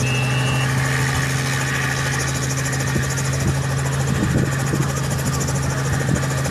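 Robinson R44 helicopter running on the ground: its six-cylinder Lycoming piston engine and rotor give a steady low drone with a fast, even pulsing over it.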